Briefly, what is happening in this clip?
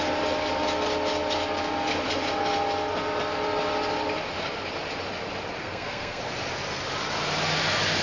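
Passing passenger train's locomotive sounding a chime horn in a series of blasts that ends in the long, long, short, long grade-crossing signal, over the steady clickety-clack and rumble of the cars.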